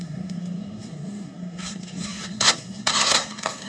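A metal tool scraping against gritty ground as it is pried under a dried sand-cement shape stuck fast after rain, in several short, harsh scrapes in the second half. A steady low hum runs underneath.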